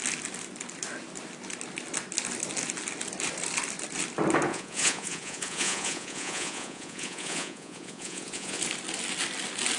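Clear plastic bag crinkling and rustling in irregular crackles as it is pulled and worked off an RC monster truck.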